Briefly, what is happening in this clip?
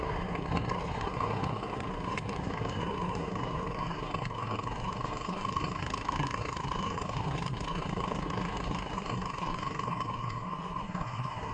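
Small engine of a motorized outrigger fishing boat (bangka) running steadily under way, with water splashing along the hull.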